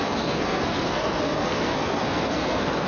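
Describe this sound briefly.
Outdoor animal ambience.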